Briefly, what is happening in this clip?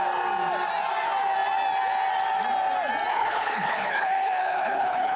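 A crowd of spectators and players cheering and shouting over a goal in a football match.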